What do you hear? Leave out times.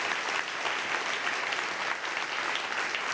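A congregation applauding and cheering, a steady dense clapping in a large hall.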